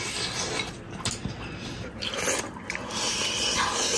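Close-up eating sounds: chewing and gnawing on braised pig's trotters and rice, with short irregular clicks and one louder bite about halfway through.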